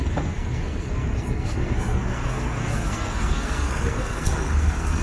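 Low, steady rumble of city street traffic.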